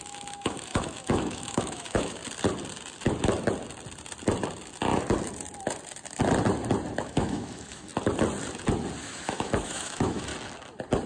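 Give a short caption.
Consumer fireworks going off: fountains and aerial items crackling and popping in quick succession.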